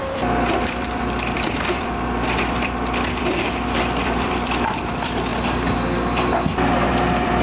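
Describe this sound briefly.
Wood framing, drywall and siding cracking and splintering as a hydraulic excavator's bucket crushes and tears apart a house.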